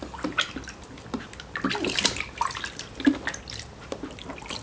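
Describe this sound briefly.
Shallow water in a plastic baby bathtub splashing and dripping as hands scoop it over and rub a vinyl doll's legs, in short, irregular splashes.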